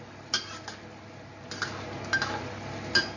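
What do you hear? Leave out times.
A metal ladle stirring chicken and potato curry in a wok.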